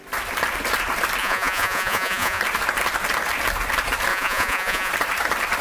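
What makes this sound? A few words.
applause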